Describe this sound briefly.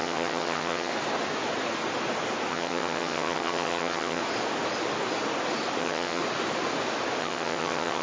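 Mountain stream rushing over rock ledges in a small cascade: a steady, even rush of water.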